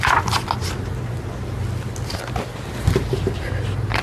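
Picture book being handled: a few brief rustles and clicks shortly after the start, then faint taps around three seconds in, over a low steady hum.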